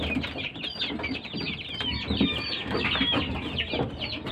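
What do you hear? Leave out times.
A flock of young chickens peeping without pause, many short high calls overlapping one another, with a few lower clucks now and then.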